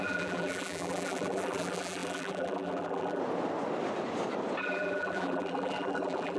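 Edinburgh tram, a CAF Urbos 3 light-rail car, running along street track over steady traffic noise. A short high two-note tone sounds near the start and again about four and a half seconds in.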